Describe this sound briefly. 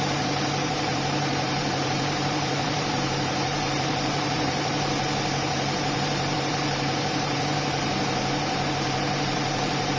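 Steady drone of an Alexander Dennis Enviro 300 single-deck bus's diesel engine, heard inside the passenger saloon. It holds a constant hum of several low tones under an even hiss, with no change in pitch or level.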